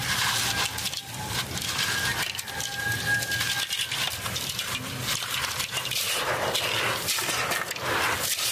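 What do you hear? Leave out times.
Hands crushing and crumbling dry dirt clumps in a metal tub: continuous close-up gritty crackling and crunching, with grains and powder running through the fingers onto the pile.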